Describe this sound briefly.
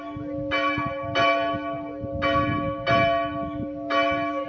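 The Zandvoort Dorpskerk's church bell, rung by hand with a rope: the swinging bell's clapper strikes in an even, steady rhythm, each stroke ringing on into the next over a long, sustained hum.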